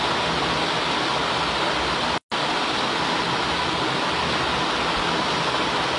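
Steady rushing background noise with a faint steady tone, cutting out completely for a moment about two seconds in.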